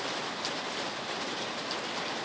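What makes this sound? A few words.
rain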